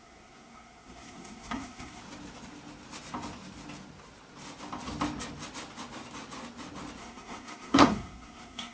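Paintbrush dabbing and rubbing on a canvas: soft scrapes and light taps, then one sharp knock a little after seven and a half seconds in.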